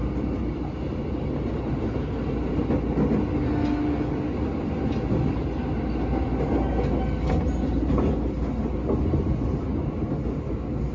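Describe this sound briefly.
Interior running noise of a former Tokyo Metro 6000-series electric train in motion: a steady rumble of wheels on the rails with traction motor hum, a few short steady tones coming and going.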